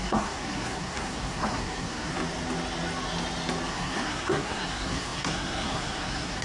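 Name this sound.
pan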